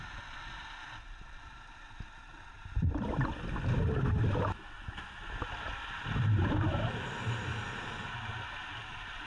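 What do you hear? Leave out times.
Open-circuit scuba regulator exhalations underwater.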